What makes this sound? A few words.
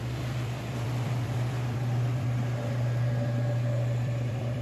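motorboat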